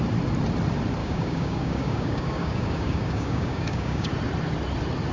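A steady low rumble with a few faint clicks and squelches of fingers digging in wet mud, about three and four seconds in.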